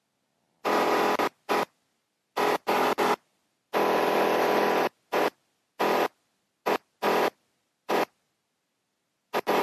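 About a dozen short bursts of engine and cabin noise from a Flight Design CTSW's Rotax 912 through the headset intercom, each switched on and cut off abruptly to dead silence, the longest about a second: the intercom's voice-activated mic gate opening and closing on the cabin noise.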